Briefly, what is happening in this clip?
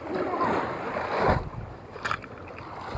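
Small sea waves lapping and splashing against the shore.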